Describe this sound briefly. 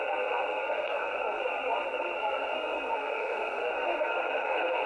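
Shortwave receiver's SSB audio between transmissions: a steady hiss of HF band noise, cut off by the receiver's audio passband top and bottom.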